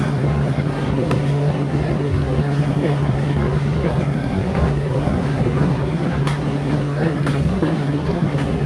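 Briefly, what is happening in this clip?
Indesit IDC8T3 8 kg condenser tumble dryer running: a steady low motor hum with an even whirring rush over it and a few faint clicks.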